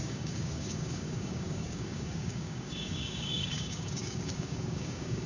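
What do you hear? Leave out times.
Steady low rumbling background noise.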